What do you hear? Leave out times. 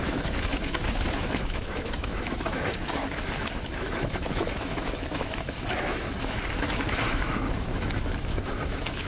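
Mountain bike descending a dirt trail at speed: steady wind rush on the action camera's microphone, with tyres rolling over dirt and roots and frequent clicks and knocks as the bike rattles over the rough ground.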